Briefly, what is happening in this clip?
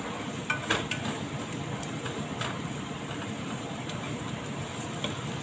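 Sliced onions sizzling steadily in hot oil in a nonstick frying pan as they are sautéed and stirred with a silicone spatula. Now and then the spatula gives a light click against the pan.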